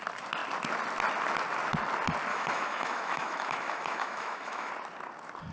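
Audience applauding, with loud, evenly spaced claps close to the microphone, about three a second, standing out over the rest; the applause dies away near the end.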